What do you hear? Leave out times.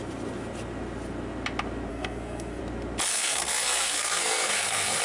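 A steady low hum with a couple of light clicks.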